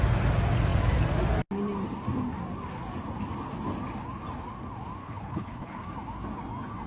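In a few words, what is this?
siren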